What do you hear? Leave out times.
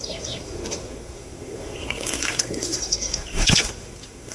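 Small songbirds chirping and calling in short bursts around a garden bird bath, with several sharp knocks.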